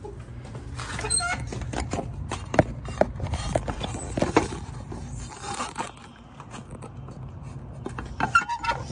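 A metal mail-slot flap in an old wooden door being pushed open and held, squealing about a second in and rattling and clicking as it moves. It squeaks again near the end, with a sharp clack.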